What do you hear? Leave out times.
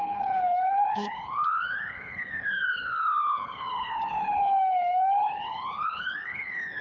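Emergency vehicle sirens on fire engines running on an emergency call, cycling through a fast yelp, a two-tone hi-lo and a rising-and-falling wail.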